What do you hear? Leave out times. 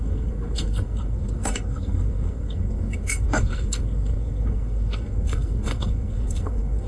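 A person eating noodles and chewing with their mouth close to the microphone: scattered short, wet mouth clicks and smacks over a steady low hum.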